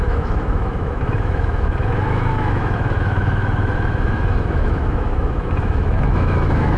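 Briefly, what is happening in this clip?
Motorcycle engine running as the bike rides along, with steady road and wind noise on the mic.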